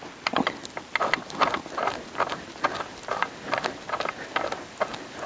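Steel bow shackle clinking against a Hi-Lift jack as its pin is screwed in by hand: an irregular run of short metal clicks, about three or four a second.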